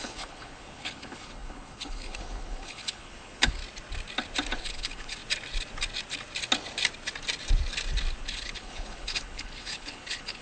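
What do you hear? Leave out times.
Ratchet wrench clicking in quick runs as a spark plug is turned out through an extension and universal joint, with metal tool knocks and scraping in between.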